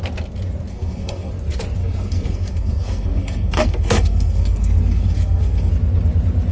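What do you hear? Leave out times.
Bus engine running with a steady low rumble.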